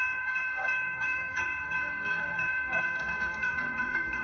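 Level crossing warning bell ringing steadily, about three strikes a second, while the boom gates are down: it warns that a train is approaching.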